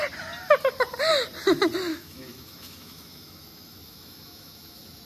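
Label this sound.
insects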